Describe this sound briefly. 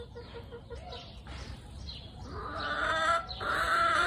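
Backyard chickens clucking in their run.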